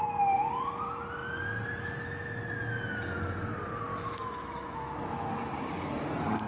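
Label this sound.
siren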